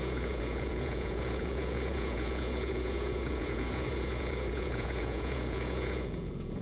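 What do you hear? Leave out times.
Dirt-track race car's engine running steadily at low revs, heard loud from inside the cockpit, with no revving.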